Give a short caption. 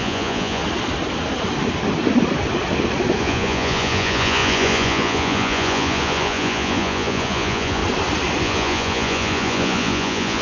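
Ocean surf breaking and washing against a concrete breakwater: a continuous rush of white water that swells slightly as waves come in.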